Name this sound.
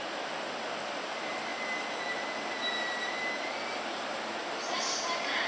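train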